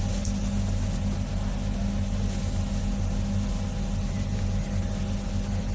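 A steady low machine hum, a constant drone that does not change.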